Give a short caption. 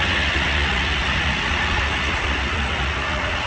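Sydney Trains OSCAR (H-set) electric multiple unit pulling away from the platform.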